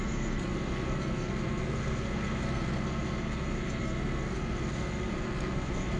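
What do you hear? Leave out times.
Fiat 80-90 DT tractor's diesel engine running at a steady speed while driving on the road, heard from inside the cab.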